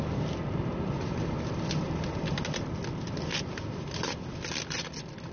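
Packaging handled by hand: a few scattered crackles and rustles, more of them in the second half, over a steady low hum.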